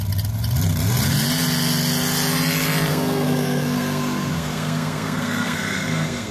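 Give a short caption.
Sand drag dragster V8 engines.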